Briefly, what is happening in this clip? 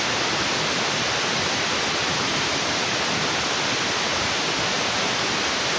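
Steady, even hiss of noise, unchanging in level throughout, with no other sound in it.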